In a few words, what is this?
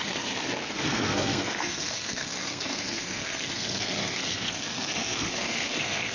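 ice chute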